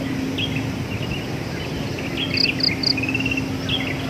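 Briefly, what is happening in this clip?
Varied bird chirps and twitters from several birds in the trees.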